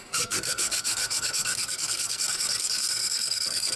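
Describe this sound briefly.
Metal lathe running, turning down a pool cue ferrule blank with a cutting tool.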